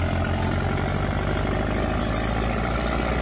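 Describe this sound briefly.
Tractor diesel engine running steadily, its engine note shifting up and down a few times.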